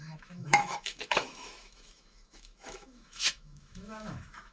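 Low, broken talk in a small room, with a few sharp clicks and a short hiss in between.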